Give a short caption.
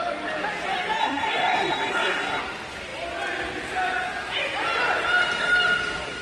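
Spectators' voices and shouts echoing in an indoor pool hall.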